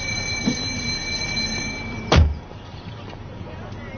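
A car door being shut once with a solid thump, a little over two seconds in.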